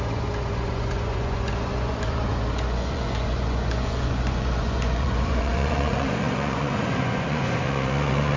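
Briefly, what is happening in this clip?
Scania 124C dump truck's diesel engine pulling the loaded truck slowly over soft dirt.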